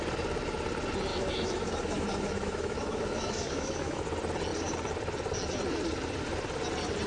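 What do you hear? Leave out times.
Sikorsky S-70C helicopter running close by, its rotor beating fast and steadily over its twin turboshaft engines, with no change in level throughout.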